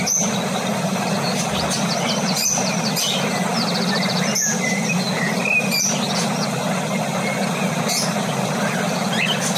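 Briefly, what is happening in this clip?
Cockatiel pecking and husking seeds from a millet spray: sharp little clicks with scattered short, high chirps, over a steady low hum.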